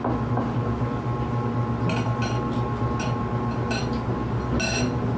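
Clinks of a glass bowl and a metal spoon as a hand reaches into the bowl, with small clicks and a louder ringing clink about four and a half seconds in, over a steady low hum.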